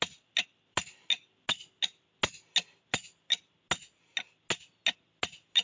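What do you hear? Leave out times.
Hand hammer striking a steel chisel held on a stone slab.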